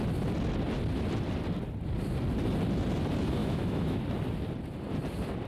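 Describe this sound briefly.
Strong wind buffeting the microphone of a camera riding an open chairlift in blowing snow.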